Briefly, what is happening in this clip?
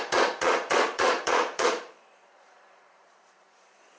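Hammer blows on the wooden ceiling boards overhead.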